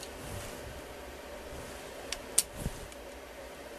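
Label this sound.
tweezers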